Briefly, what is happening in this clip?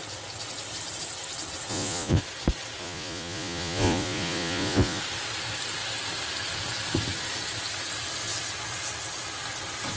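Onion, tomato, green pepper and garlic sizzling as they fry in oil in a pan, a steady hiss.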